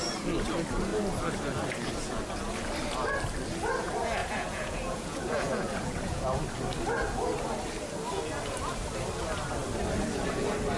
Romania - Relaxing by the water
Recording made while sitting close to the lake water on a summer day, made with a Shure MV 88.